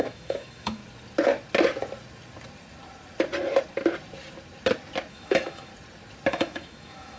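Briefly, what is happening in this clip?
A utensil clacking and scraping against a container as aioli dip is scraped out of it: about a dozen short, irregular knocks.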